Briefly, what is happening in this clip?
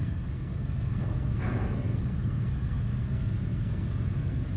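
Motorcycle engine running at low speed, a loud steady low rumble echoing in the enclosed vehicle deck of a ferry.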